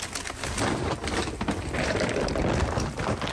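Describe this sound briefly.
Rummaging through wet trash in a dumpster: plastic bags and packaging rustling and crinkling.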